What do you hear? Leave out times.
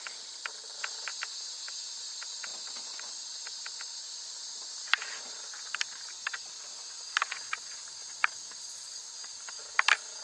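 Steady high-pitched chorus of crickets and other insects, with many short sharp clicks scattered throughout. No thunder is heard.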